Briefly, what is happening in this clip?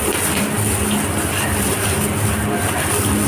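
Close-miked eating sounds: a person chewing and mixing rice and curry with plastic-gloved fingers, with scattered soft clicks. A steady low hum runs underneath.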